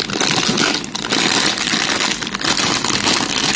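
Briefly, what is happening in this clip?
Clear plastic bag crinkling and rustling as hands pull it off a plastic pump bottle, in quick irregular crackles.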